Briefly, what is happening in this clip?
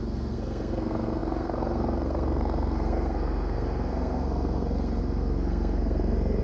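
Helicopter flying overhead: a steady drone of rotor and engine that grows louder as it comes nearer.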